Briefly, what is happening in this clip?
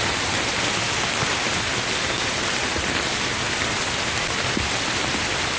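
Steady rain, an even hiss, with three sharper single drop impacts standing out.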